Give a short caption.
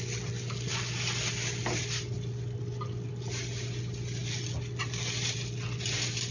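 A steady low hum.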